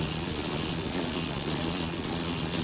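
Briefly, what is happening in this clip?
Small electric motor and plastic gearbox of a battery-powered RC toy kart whining steadily as the kart drives across a tabletop, a high-pitched whine over a running mechanical noise.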